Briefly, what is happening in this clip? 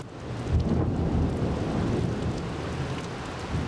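Steady rain falling on trees and grass.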